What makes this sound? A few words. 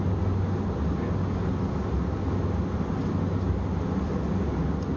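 torch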